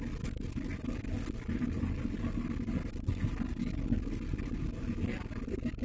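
Road and engine noise of a moving car, heard from inside the cabin: a steady low rumble.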